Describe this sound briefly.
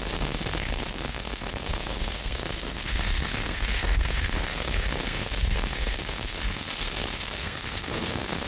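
Pork belly steadily sizzling and spitting in its fat on a cast-iron cauldron-lid griddle.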